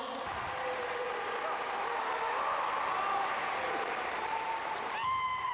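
Spectators applauding, a steady wash of clapping, with a long, held shout near the end: a kendo fencer's kiai as the bout opens.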